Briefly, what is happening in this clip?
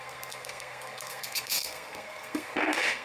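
Small clicks, clinks and knocks of hand assembly: a metal bolt and nut being handled and fitted through plywood strips.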